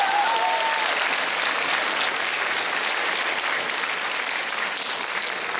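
Audience applauding in a hall, a dense steady clapping, with a brief high cheer over it near the start.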